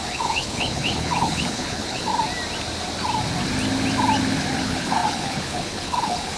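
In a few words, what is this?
bird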